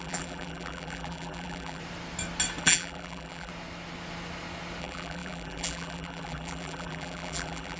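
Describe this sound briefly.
Steady low hum in a small room, with a few sharp clinks of crockery and utensils being handled.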